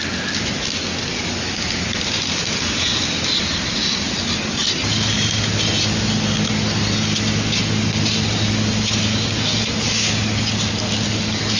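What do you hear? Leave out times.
Marker pen scratching in short strokes as it traces around a plastic bottle cap on a disposable lunch-box lid, with the cap and box being shifted and handled.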